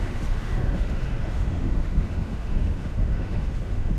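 Wind buffeting the microphone, a steady low rumble, with faint voices of beachgoers in the distance.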